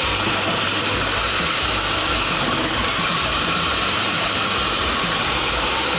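Joyoung food processor motor running steadily while its shredding attachment cuts white radish (daikon) into shreds.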